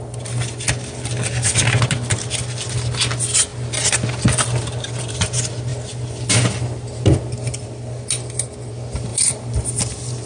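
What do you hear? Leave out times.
Hands handling a pair of scissors and a foil Pokémon card booster pack.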